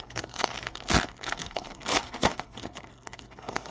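Foil trading-card pack wrapper crinkling and tearing as it is pulled open by hand, a run of uneven crackly rustles, loudest a little after a second in.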